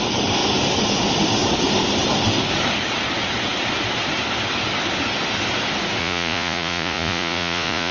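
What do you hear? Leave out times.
Steady rush of falling water from Minoo Falls.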